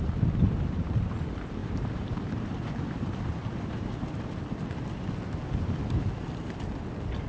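Wind buffeting the microphone: a low, uneven rumble, strongest about half a second in.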